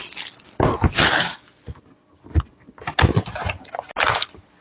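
Rustling and crinkling of a trading-card box and its wrapped pack being handled and opened, with scattered clicks and taps of cardboard and cards. It comes in short irregular spells with a quiet pause near the middle.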